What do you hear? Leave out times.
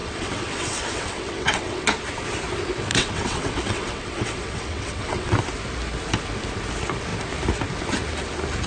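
Irregular small clicks, taps and scrapes of a screwdriver and hands working the screws out of a tritium exit sign's casing, with a few louder knocks.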